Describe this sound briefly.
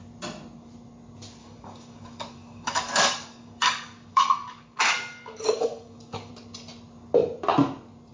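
Dishes and cutlery clinking and clattering as they are handled at a kitchen sink: irregular knocks and clinks, over a faint steady hum.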